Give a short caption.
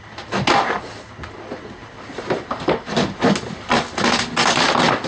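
Rustling, scraping and irregular knocks of a large cardboard sheet being lifted and shifted on a table, in two busy spells with a few sharp knocks.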